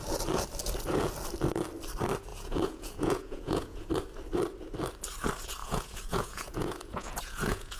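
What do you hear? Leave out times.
Refrozen ice chunks coated in matcha powder being bitten and chewed.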